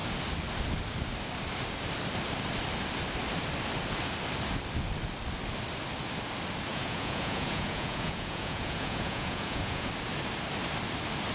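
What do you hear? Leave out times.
Mountain waterfall's white water rushing and splashing over rocks close by, a loud, steady rush with only small swells and dips.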